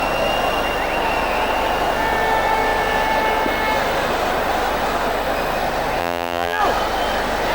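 Cricket stadium crowd ambience: a steady murmur of many distant voices, with a few thin high tones held for a second or two in the first half and a single voice rising out of the crowd near the end.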